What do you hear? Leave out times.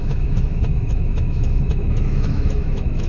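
Steady low rumble of a car's engine and tyres, heard from inside the car as it drives along a road.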